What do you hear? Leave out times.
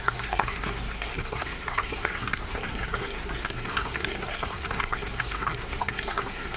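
Water running and trickling steadily over rock in a small, shallow stream channel, with a faint steady hum underneath.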